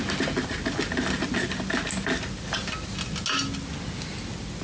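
Light irregular clicking and scraping of a small screwdriver driving a mounting screw through a COB LED chip into a floodlight's aluminium housing, with one sharper click about three and a half seconds in.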